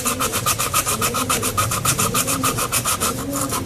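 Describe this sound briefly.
Sandpaper rubbed back and forth along the rusted steel blades of small spring-handled sewing snips, scraping off rust in rapid strokes.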